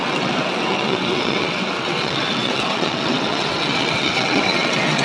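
Model railway saddle tank locomotive running along the track, its small electric motor and wheels making a steady running noise.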